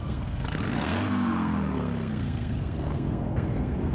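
Cruiser motorcycle riding close past, its engine note rising and then falling in pitch as it goes by, over a steady low rumble of other motorcycle engines.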